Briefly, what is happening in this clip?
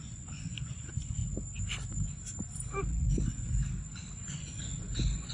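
Macaques foraging on leaf-littered ground: faint scattered rustles and clicks over a low rumble.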